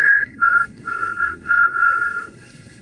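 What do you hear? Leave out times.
A woman whistling a tune through pursed lips: short notes stepping up and down in pitch, with a few longer held notes, in phrases separated by brief pauses.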